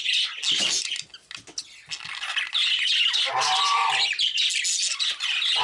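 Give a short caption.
Budgerigars chattering and warbling almost without a break, with several lower-pitched calls standing out here and there.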